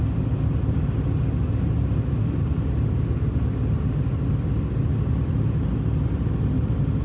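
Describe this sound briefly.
Steady low rumble of a road vehicle running, with a constant high-pitched tone above it.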